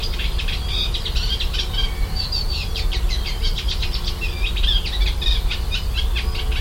Berlin, Tempelhofer Feld - former shooting range, ambience
08:00 Berlin, Tempelhofer Feld
Deutschland, 2 June 2020